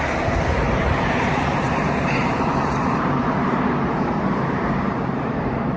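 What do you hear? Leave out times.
Road traffic passing on a multi-lane street.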